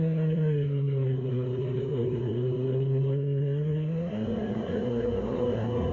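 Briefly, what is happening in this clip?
FPV quadcopter's brushless motors and propellers whining loudly, close to the onboard camera's microphone. The pitch drops and climbs again several times as the throttle is eased off and pushed back.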